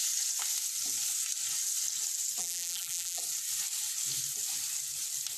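Green chillies and spices sizzling in hot oil in a metal kadai, with a steady hiss, while a wooden spatula stirs them and scrapes against the pan now and then.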